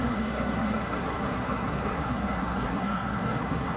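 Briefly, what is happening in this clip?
Electric passenger train running along a station platform close by: a steady rumble of wheels on rail.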